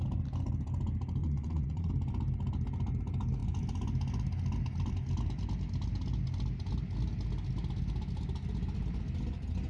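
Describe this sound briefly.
Mopar V8 engine with a four-barrel carburettor idling steadily, heard through its dual exhaust.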